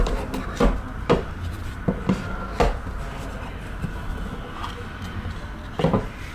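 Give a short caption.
Cardboard trading-card boxes being handled and slid open: scattered light taps and clicks.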